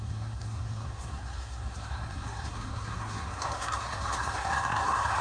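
Ride on Railways battery-electric miniature locomotive running towards the listener on its track, with a rhythmic clicking of its wheels over the rail joints. A whine grows louder over the last couple of seconds as it gets closer.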